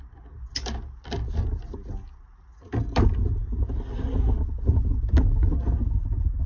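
Tin snips cutting a thin strip of sheet lead for a welding stick, a few sharp snips in the first second and a half. After about three seconds the lead sheet is handled and moved, with more clicks over a heavy low rumble on the microphone.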